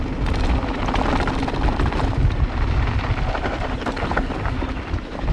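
Mountain bike descending a dry dirt trail at speed: knobby tyres rumbling over loose dirt and rocks, with the bike rattling through many short knocks over bumps and a heavy low rumble of wind on the microphone.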